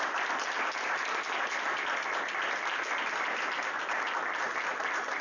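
Audience applauding, a dense, steady clapping with no break.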